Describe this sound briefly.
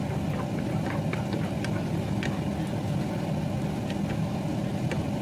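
Steady mechanical hum, like a motor or fan running, with scattered light clicks and taps.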